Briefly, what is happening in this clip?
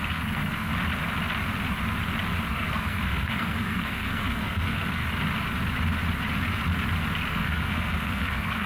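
ROPA Maus 5 sugar-beet cleaner-loader running steadily while loading, its diesel engine under a dense, continuous clatter of beets passing over the cleaning rollers and up the loading conveyor.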